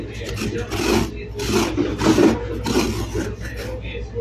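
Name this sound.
pumpkin scraping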